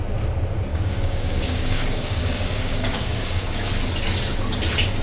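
Steam hissing from an aluminium pressure cooker on a lit gas burner as it comes up to pressure, a steady rushing that grows brighter toward the end, over a low steady rumble.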